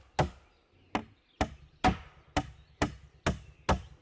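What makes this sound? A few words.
saw and hatchet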